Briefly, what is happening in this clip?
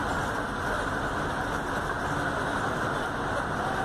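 Volkswagen 17-230 OD city bus heard from inside the cabin while driving: steady engine and road noise with no breaks.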